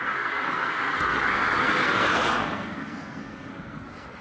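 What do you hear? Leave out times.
A car driving past.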